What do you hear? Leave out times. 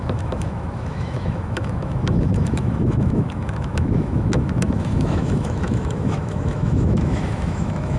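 Small scattered clicks and rustles of fingers working a plastic wiring harness and connector into an RC glider's wing root, over a steady low rumble of wind and outdoor ambience.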